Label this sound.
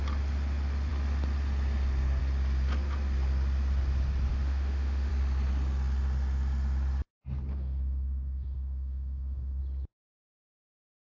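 diesel engine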